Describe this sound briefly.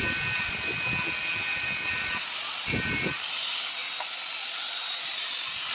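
Angle grinder running steadily with a high whine while a flat steel bar is held against its spinning grinding wheel. The grinding noise swells and eases many times as the bar is pressed on and worked against the wheel.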